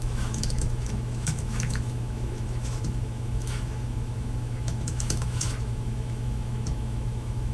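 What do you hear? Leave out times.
Typing on a computer keyboard: irregular bursts of keystrokes with short pauses between, over a steady low hum.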